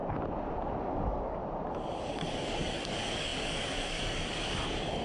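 Waterfall and stream water rushing steadily and loudly over rocks. A high, even buzz joins in about one and a half seconds in and stops shortly before the end.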